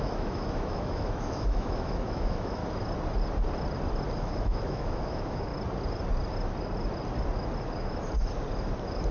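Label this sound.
crickets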